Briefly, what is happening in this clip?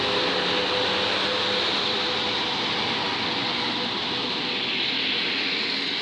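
PKP Intercity EP09 electric locomotive departing and passing close while it gathers speed.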